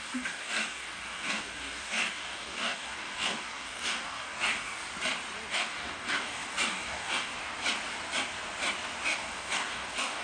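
LNER Peppercorn A1 Pacific 60163 Tornado's three-cylinder steam exhaust beating as it pulls a train away, the chuffs quickening from about one and a half to over two a second, over a steady hiss of steam.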